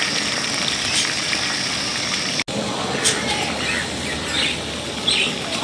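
Hot oil sizzling steadily as prawns deep-fry in an iron kadai. About two seconds in there is a sudden cut, and the sizzle gives way to a quieter background with a few short bird chirps.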